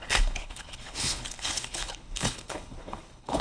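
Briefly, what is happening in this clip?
Topps Museum Collection baseball card packs rustling and crinkling in the hands, with irregular crackles and tearing as a pack wrapper is ripped open.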